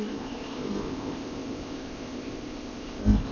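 A wild honey bee colony buzzing at its nest entrance in a tree hollow: a steady hum of many wings, with single bees' pitches wavering as they fly close past. A brief low thump about three seconds in.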